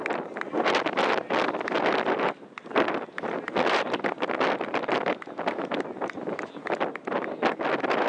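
Wind buffeting the camera microphone in uneven gusts.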